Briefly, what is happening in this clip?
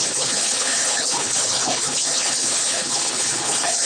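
Tap running steadily into a sink, the water left on while a face cleanser is washed off.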